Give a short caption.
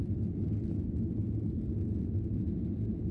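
Cabin noise inside a Boeing 737-800 moving along the runway: a steady, heavy low rumble of its CFM56 engines and the airframe, unchanging throughout.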